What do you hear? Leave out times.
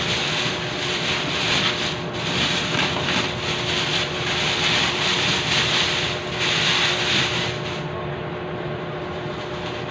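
Clear plastic bag rustling and crinkling as it is pulled off a PC tower case.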